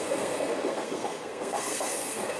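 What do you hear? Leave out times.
Sri Lanka Railways diesel power set rolling past close by on curved track: a steady rumble of wheels on rail with clicking over the rail joints, and high wheel squeal coming and going several times.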